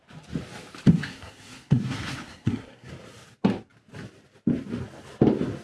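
Footsteps climbing a wooden staircase: a steady series of heavy thuds a little under a second apart.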